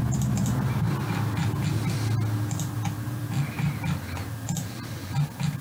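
A few faint computer mouse clicks, spaced out over a low steady hum.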